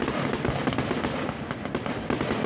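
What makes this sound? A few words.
fireworks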